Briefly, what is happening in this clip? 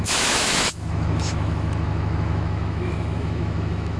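A vehicle engine running steadily.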